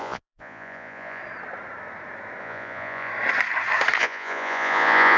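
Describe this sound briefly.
Skateboard wheels rolling over asphalt and concrete, with sharp clicks and knocks from the board, heard across several short clips with abrupt cuts.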